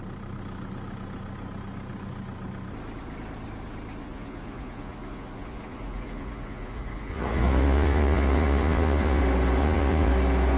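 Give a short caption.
Vehicle engine idling steadily.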